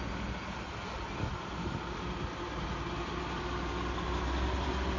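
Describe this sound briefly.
Vintage lorries and fire engines driving slowly past one after another, their heavy engines running at low speed.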